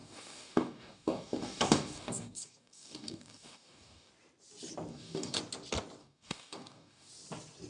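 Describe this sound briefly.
Irregular knocks, scrapes and rattles from handling a metal drywall T-square and a tape measure against propped-up drywall sheets while a sheet is measured and marked.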